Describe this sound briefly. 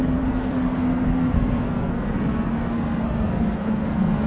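Steady rumble of a bicycle ride through city streets, mostly wind and rolling noise, with the low hum of traffic drifting in pitch.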